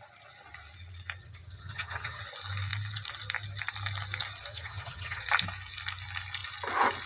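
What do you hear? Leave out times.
Semolina-coated fish shallow-frying in hot oil in a pan.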